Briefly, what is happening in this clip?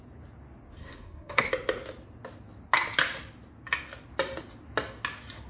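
Blender jar and utensil knocking and clinking against a stainless steel mixing bowl as a thick blended carrot, egg and oil mixture is emptied out: irregular sharp knocks, some in quick clusters.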